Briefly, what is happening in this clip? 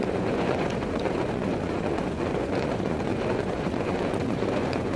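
Wind rushing over a bike-mounted action camera's microphone at about 30 to 39 km/h, mixed with tyres hissing on a wet road. Scattered sharp ticks sound now and then.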